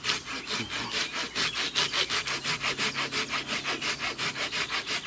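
Silky Gomboy folding pruning saw cutting through a standing trunk of hard, dense hornbeam in rapid, even strokes, about five a second. The sawing stops shortly before the end.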